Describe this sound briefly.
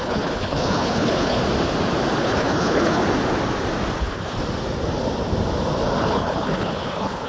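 Small waves breaking and their foam washing up a sandy beach, a continuous hiss of surf that swells in a couple of surges, with wind buffeting the microphone.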